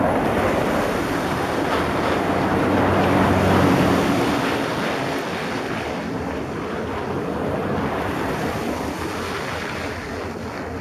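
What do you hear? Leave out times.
Traffic passing on a snow-covered, slushy street.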